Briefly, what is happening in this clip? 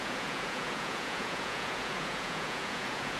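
Heavy tropical downpour: a loud, steady hiss of rain pouring down, unchanging throughout.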